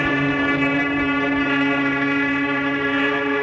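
A live rock band holding one long, distorted chord: a steady, droning tone full of overtones that starts fresh at the beginning and is held without a break.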